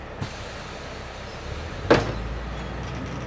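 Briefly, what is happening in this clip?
City bus heard from inside while riding.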